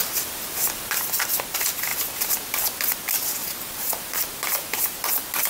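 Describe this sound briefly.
A deck of tarot cards shuffled by hand, faint and irregular soft clicks as the cards slide and tap against each other.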